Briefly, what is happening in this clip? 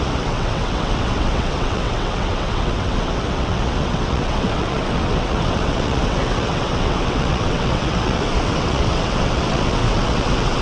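Small Great Lakes waves breaking and washing toward shore.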